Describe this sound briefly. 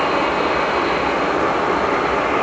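Boeing 737-800's CFM56 turbofan engines running at low taxi thrust as the jet rolls along the taxiway: a steady rushing hiss with a faint high whine.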